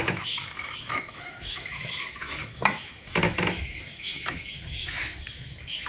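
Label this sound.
insect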